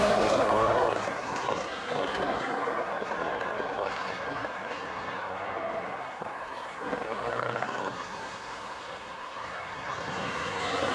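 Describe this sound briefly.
Heavy trucks, Scania tractor units among them, driving past one after another on open exhausts; the engine sound swells and fades with three passes.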